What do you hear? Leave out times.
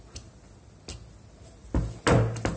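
Plaster dental casts and putty being handled on a hard bench: irregular knocks, taps and scrapes, several sharper knocks standing out among softer handling sounds.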